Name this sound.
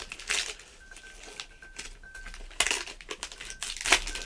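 card pack wrapper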